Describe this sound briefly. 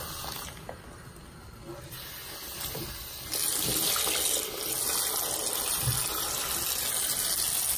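A tap running into a bathroom sink while a soapy grout sponge is held under the stream and squeezed, rinsing the lather out. Water gushes and splashes from the sponge in repeated louder surges over the steady flow.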